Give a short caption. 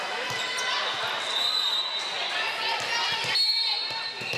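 Volleyball rally in a reverberant gym: the ball being struck and bouncing, sneakers squeaking briefly on the court floor several times, and many voices of players and onlookers calling out and chattering throughout.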